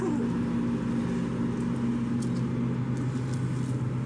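Steady low mechanical hum from commercial kitchen equipment. A brief vocal murmur comes at the very start, and a few faint clicks follow later.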